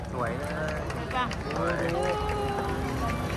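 Large crowd of spectators talking, many voices overlapping, over a steady low rumble. The chatter gets a little louder about half a second in.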